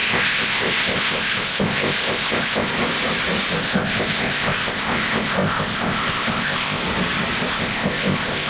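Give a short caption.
Steam locomotive working a train away from a station with a loud, continuous hiss of escaping steam, as from open cylinder drain cocks.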